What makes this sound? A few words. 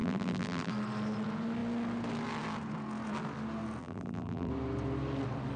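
race car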